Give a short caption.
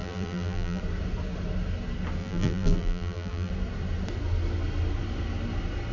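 Door hardware being handled.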